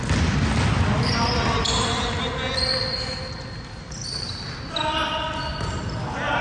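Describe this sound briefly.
A basketball bouncing and being dribbled on a wooden gym floor in an echoing sports hall, repeated knocks throughout. Players' voices call out over the play.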